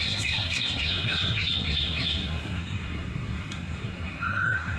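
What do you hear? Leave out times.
Birds chirping and calling.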